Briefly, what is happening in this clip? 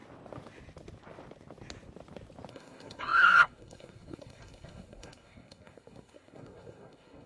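Horses' hooves beating steadily on a dirt forest track as several horses are ridden along it. Three loud, high, wavering calls break through.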